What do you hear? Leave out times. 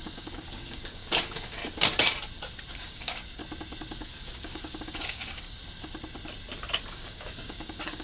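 Hard plastic clicks and knocks from the motor cover and housing of a Hoover PurePower upright vacuum being taken apart and handled, with light rattling between.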